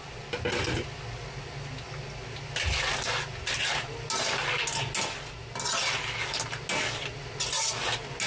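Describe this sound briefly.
A cooking utensil scraping and knocking irregularly against a coated wok as frying banana chips in a sugary coating are stirred and tossed, over a steady low hum.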